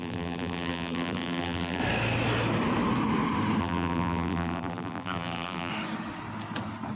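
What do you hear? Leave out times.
A car drives past on the road.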